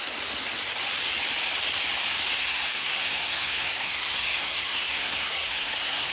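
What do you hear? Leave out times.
HO scale model trains rolling along sectional track, a steady hiss of metal wheels on rail.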